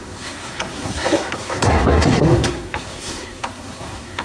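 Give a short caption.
Hands rubbing, tapping and knocking on wooden panelling and an old wooden cabinet: scattered clicks and light knocks.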